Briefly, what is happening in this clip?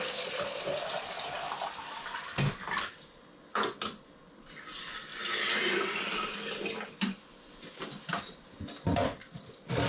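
Water poured into glass mason jars of cooked soybeans, with a few sharp clinks of glass.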